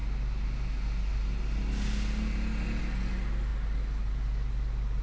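Car driving: steady low engine and road rumble, with a brief swell of tyre hiss and engine tone about one and a half seconds in.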